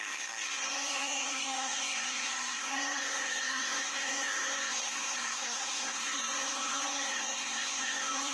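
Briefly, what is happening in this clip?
Small handheld rotary tool (miniature drill) spinning a wire brush wheel against the wheels of a model locomotive to scrub off grime.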